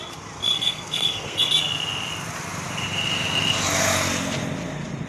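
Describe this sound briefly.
Street traffic.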